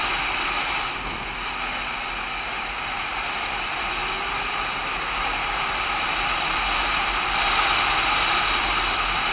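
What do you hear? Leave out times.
Steady driving noise of a vehicle on the move: road and wind noise with the engine running underneath, swelling a little now and then.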